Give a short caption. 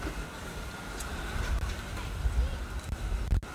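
Outdoor street ambience made up mostly of an uneven low rumble, with faint voices in the background.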